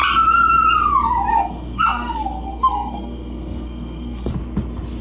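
A dog whining twice, each whine falling in pitch: the first lasts about a second and a half, the second is shorter. A couple of soft knocks follow near the end.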